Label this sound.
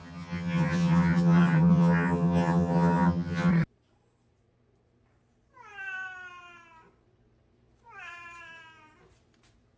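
cat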